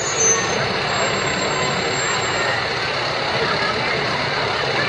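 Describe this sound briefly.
Aerial ladder fire truck rolling slowly past with its engine running steadily, over the chatter of a crowd.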